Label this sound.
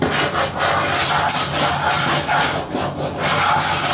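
spatula stirring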